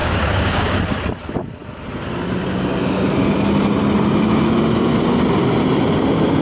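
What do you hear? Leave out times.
Heavy work truck driving by, engine running.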